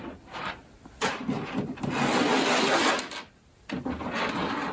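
Hands rubbing and sliding plastic pony beads along yarn over a tabletop: a scraping, rubbing noise in stretches, with a brief lull about two-thirds of the way through.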